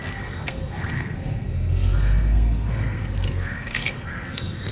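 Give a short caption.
Crows cawing several times in the background, with soft sounds of crab being bitten and sucked at close by.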